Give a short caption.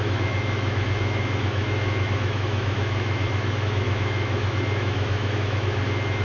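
Steady low electrical hum with faint hiss from an open microphone, unchanging throughout, with a faint thin high whine above it.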